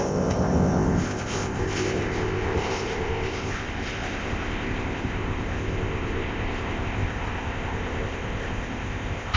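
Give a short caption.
V8 car engine pulling hard at full throttle from a highway roll.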